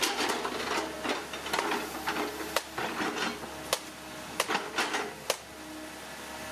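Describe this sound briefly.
Excavator at work: its diesel engine runs steadily under an irregular string of sharp knocks and clanks.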